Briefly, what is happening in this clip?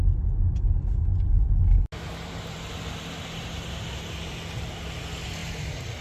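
Low rumble of a Toyota Fortuner's engine and tyres heard from inside the cabin as it creeps along.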